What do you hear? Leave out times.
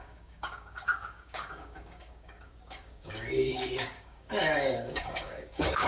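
Chopped rhubarb scooped with a measuring cup from a stainless steel bowl and tipped into a glass baking dish: scattered clicks and light clatters of cup, bowl and pieces.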